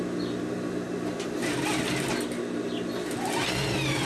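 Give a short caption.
Electric sewing machine stitching, with a steady motor hum.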